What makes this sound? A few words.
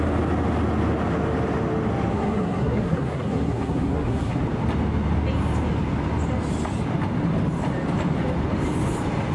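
diesel train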